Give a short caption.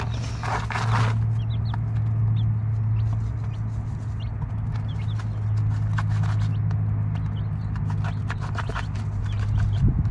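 Mother hen clucking low while her six-day-old chicks peep faintly.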